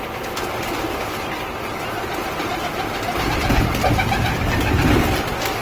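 Flock of domestic pigeons at a feeding tray, cooing, with wing flaps and scuffling that grow louder in the second half.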